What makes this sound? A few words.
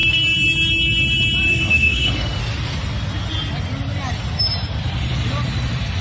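car horn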